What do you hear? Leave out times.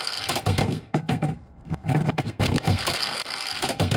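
Die-cast Tomica toy ambulance rolling down a plywood slope.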